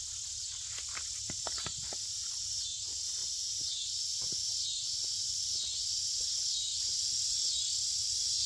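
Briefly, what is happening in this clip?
A steady, pulsing insect chorus with scattered stone knocks as flat rocks are set down around a fire ring.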